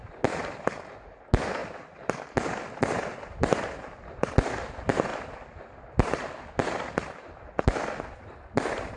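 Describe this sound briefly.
Superior Fireworks Equalizer, a 39-shot firework battery (cake) with 20 mm tubes, firing.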